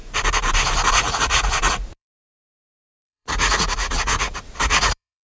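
A pen writing by hand on paper, its tip scratching in many quick strokes. It comes in two spells of about two seconds each, with dead silence between them.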